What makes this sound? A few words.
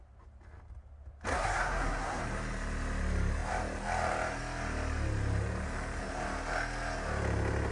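power tool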